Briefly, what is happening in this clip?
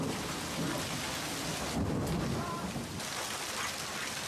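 Hail and heavy rain pelting down in a steady, dense hiss.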